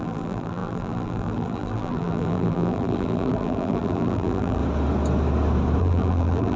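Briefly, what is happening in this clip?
Steady tyre, road and engine noise inside a car cabin at highway speed.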